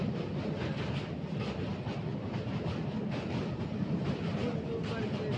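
Passenger train running over a steel truss bridge, heard from inside the coach: a loud, steady rumble with dense clattering of wheels over the rails and bridge girders.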